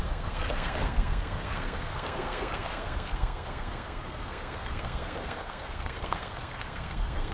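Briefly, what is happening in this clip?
Dental suction tip hissing and gurgling in the mouth, with short scratchy scrapes of a hand scaler prying tartar off the teeth.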